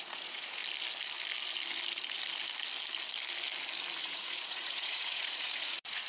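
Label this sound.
frying food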